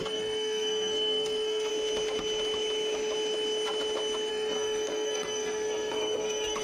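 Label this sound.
vacuum cleaner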